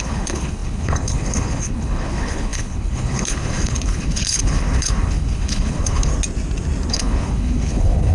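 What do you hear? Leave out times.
Metal oil filter removal tool clinking and jangling against the oil filter, in irregular small clicks and rattles.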